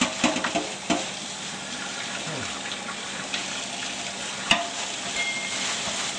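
Kitchen tap running steadily into the sink while dishes are washed, with a sharp clink of a dish about four and a half seconds in.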